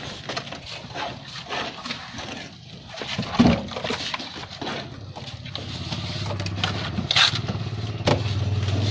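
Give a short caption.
A plastering trowel flicks cement mortar from a hand-held mortar board onto a concrete beam and works it in, making irregular wet slaps and scrapes.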